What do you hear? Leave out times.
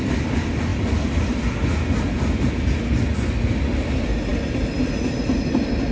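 Freight cars of a passing train rolling by at close range: a steady rumble with the clickety-clack of wheels over rail joints. Faint high wheel squeals come and go a few times.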